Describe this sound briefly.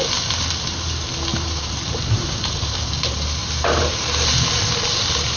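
Chopped shallots sizzling in hot oil in a frying pan, stirred and scraped with a plastic slotted spatula. Now and then the spatula knocks sharply against the pan, a few times in all.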